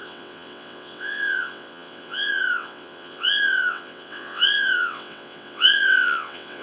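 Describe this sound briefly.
Young Ragdoll kitten mewing.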